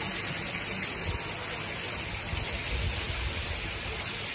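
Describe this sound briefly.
Water jet spraying onto a soapy rug and wet decking, a steady hiss and splatter as the suds are rinsed off.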